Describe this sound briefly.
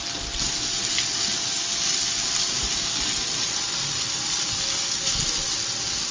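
Diced potatoes sizzling steadily in hot oil in a nonstick frying pan over a gas flame, with the soft scrape of a slotted spatula stirring them.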